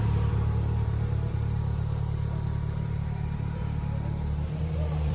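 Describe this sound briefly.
Motorcycle engine running steadily.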